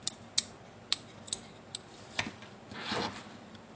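Miniature rocker switches on a USB hub's circuit board clicked back and forth, about six sharp clicks roughly half a second apart, then a brief rustle of handling about three seconds in. The switches have loose contacts and no longer switch reliably.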